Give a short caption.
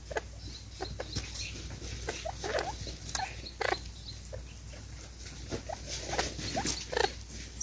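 Spurfowl pecking seed from a cut-down plastic bottle feeder: faint, irregular taps and clicks of the beak on the plastic and the seed, with light scratching.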